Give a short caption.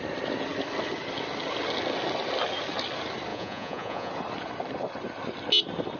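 Steady running noise of a moving vehicle heard from on board, with wind on the microphone.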